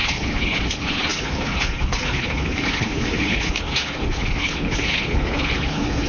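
Machinery running steadily: a constant low hum under a noisy din, with scattered sharp clicks.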